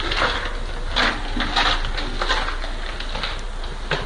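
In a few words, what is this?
footsteps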